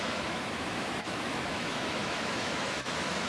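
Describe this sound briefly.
Union Falls, a tall, wide waterfall, pouring steadily: a constant, even rush of falling water.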